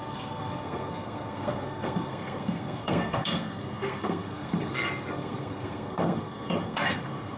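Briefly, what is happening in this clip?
Heavy meat cleaver chopping goat meat on a round wooden chopping block: a dozen or so sharp, irregular chops, some in quick pairs, over a steady hum.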